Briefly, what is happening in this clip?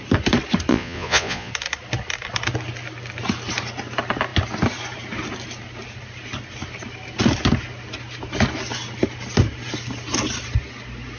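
Hands handling and opening a cardboard retail box of headphones: scattered clicks, taps and scrapes of cardboard and plastic, with a few sharper knocks among them.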